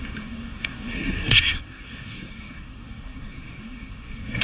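Two sharp knocks, one about one and a half seconds in and one near the end, over a faint background: fishing tackle being handled aboard a kayak.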